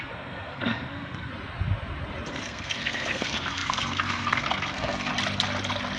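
A couple of light knocks, then from about two seconds in, steeped sorrel liquid pours steadily through a strainer into a pot.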